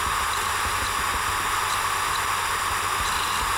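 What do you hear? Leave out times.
Steady background hiss with a low hum underneath, unchanging throughout, with no other sound on top.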